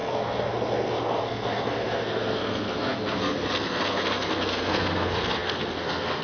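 Grumman Avenger's Wright R-2600 Cyclone radial engine and propeller running steadily at power as the aircraft passes close overhead.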